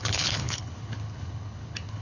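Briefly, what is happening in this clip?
Foil wrapper of a Bowman Chrome trading-card pack being torn open and crinkled by hand, in two bouts.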